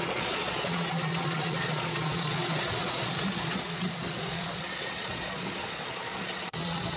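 A hacksaw blade cutting through a PVC pipe by hand in quick, even strokes, about seven a second. About half a second in, this gives way to a steady machine hum with hiss.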